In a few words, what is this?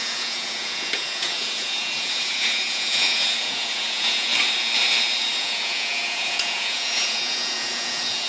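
locking pliers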